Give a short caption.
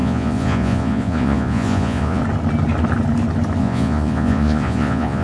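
Broth with bok choy simmering in a stainless steel saucepan: steady bubbling over a steady low hum, with a few light clicks of wooden chopsticks against the pot.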